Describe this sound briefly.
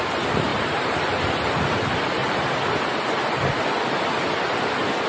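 Waterfall and creek water rushing steadily over rocks.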